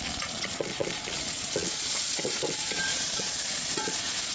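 Pounded ginger and garlic frying and sizzling with crushed shallots in hot oil in a large metal pan, stirred with a perforated metal ladle that gives short, irregular scrapes and knocks against the pan.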